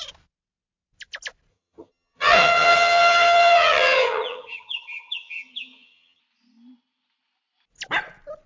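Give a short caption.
Dogs barking and yipping in quick runs of short barks and whimpers.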